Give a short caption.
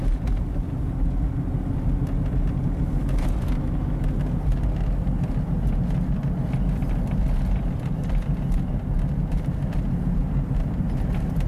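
Steady low road and engine rumble heard from inside a moving car, with a few short clicks here and there.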